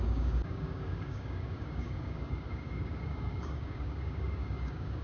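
Inside a Blue Line light rail car in motion: a steady low rumble from the running train, with a faint, steady high whine through the middle.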